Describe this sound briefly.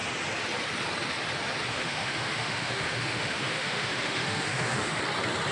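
Water pouring over the stepped concrete drops of a small dam.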